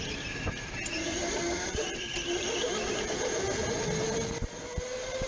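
Go-kart at speed heard from the driver's seat: a motor whine that climbs steadily in pitch as the kart accelerates out of the corner and down the straight, over steady running noise with tyre squeal and knocks. The sound drops briefly near the end as the kart lifts.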